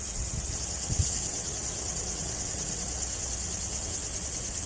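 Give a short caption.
Tiny 2.5 g continuous-rotation servo motor running with a steady high-pitched whine.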